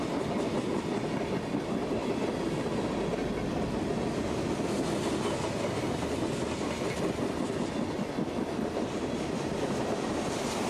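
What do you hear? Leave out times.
Freight cars of a long mixed freight train rolling past at speed: tank cars, covered hoppers and container flatcars, with steel wheels running over the rails in a steady rumble.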